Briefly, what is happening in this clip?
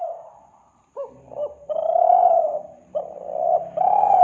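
Spotted dove cooing.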